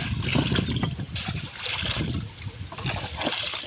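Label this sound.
water splashing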